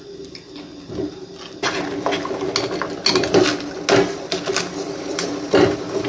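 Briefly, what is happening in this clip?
Water boiling hard in a steel pot with a steel bowl of grated chocolate sitting in it, the bowl rattling steadily against the pot.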